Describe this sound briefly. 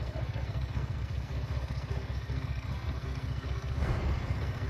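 An engine idling: a steady low rumble with a fast, even pulse.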